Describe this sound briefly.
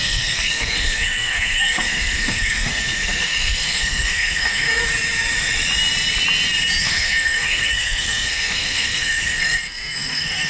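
Tropical forest insects.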